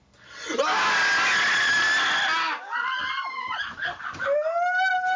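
A group of young men screaming at once for about two seconds. Shorter yells follow, then one long held wail near the end.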